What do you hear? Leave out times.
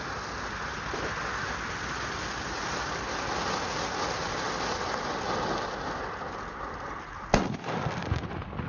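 Pyrotechnic fountain pre-burner of a Funke Mixed Flowers P1 firecracker (the Green Strobe) hissing steadily as it sprays sparks.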